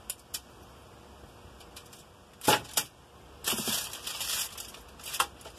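Metal kitchen tongs clicking and aluminium foil crinkling as raw chicken drumsticks are handled on a foil-lined tray. A few light clicks, a louder clatter about two and a half seconds in, then a stretch of crinkling.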